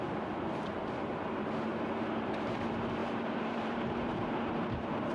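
Car driving, heard from inside the cabin: a steady rumble of engine and road noise. A faint steady hum joins about one and a half seconds in and fades, and there is a single short knock near the end.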